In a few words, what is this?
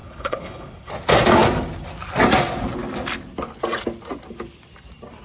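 truck grille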